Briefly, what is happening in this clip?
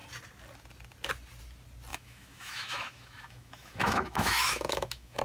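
Pages of a thick-paged coloring book being turned by hand: several papery swishes and rustles.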